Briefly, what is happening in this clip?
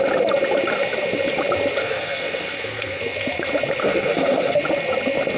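Scuba breathing heard underwater through the regulator.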